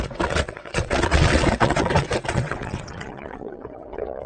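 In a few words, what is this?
waterfall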